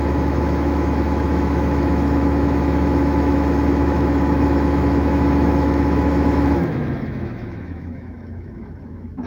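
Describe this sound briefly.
Boom truck engine and hydraulic pump working the crane's outrigger.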